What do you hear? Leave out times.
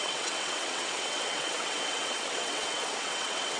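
Small waterfall and stream rushing as a steady, even hiss.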